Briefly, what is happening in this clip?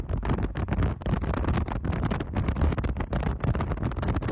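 A car's road rumble heard from inside the cabin.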